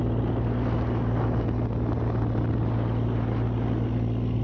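Boat engine running steadily, a constant low drone with a steady hum, heard on board over the sea.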